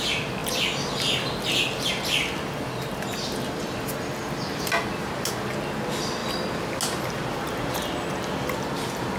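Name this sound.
room ambience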